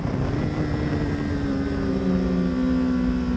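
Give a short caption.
Honda CBR1000RR's inline-four engine heard onboard at full track pace, its note climbing steadily as the bike accelerates, with wind rush building at speed.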